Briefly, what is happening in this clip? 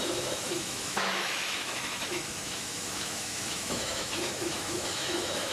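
Robotic milking machine at work: a steady loud hiss.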